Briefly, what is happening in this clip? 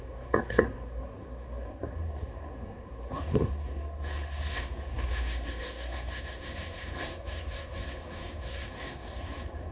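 Paper towel rubbed over a flat white board by a gloved hand, in two long stretches of rubbing, with scattered knocks and taps of objects handled on a plastic-covered table, over a steady hum.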